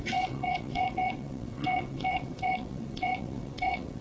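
Keypad beeps from an LG UX3300 flip phone as its keys are pressed: nine short, faint beeps, four in quick succession and then five more spaced out.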